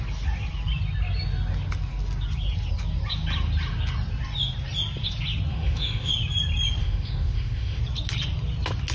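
Birds chirping in short, scattered calls over a steady low rumble, with a few sharp clicks near the end.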